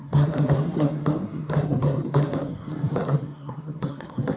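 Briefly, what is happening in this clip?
Recorded fireworks sounds from a projected fireworks show: a rapid run of bangs and crackles over a low rumble.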